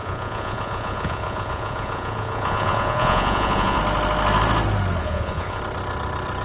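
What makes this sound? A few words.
tractor engine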